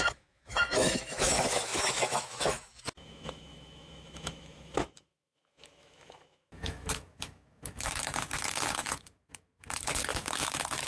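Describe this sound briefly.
Household objects crushed under a car tyre on asphalt: plastic, foil packets and cotton balls crackling, crunching and snapping in a string of separate bursts, several of which cut off suddenly.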